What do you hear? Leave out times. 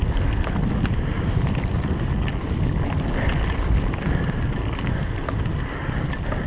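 Wind rushing over an action camera's microphone as a mountain bike rolls along a dirt singletrack trail, with scattered small knocks and rattles.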